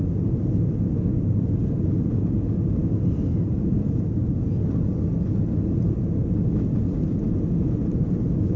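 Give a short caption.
Airbus A320 engines at takeoff thrust with the rumble of the takeoff roll, heard from inside the cabin as a steady, deep noise.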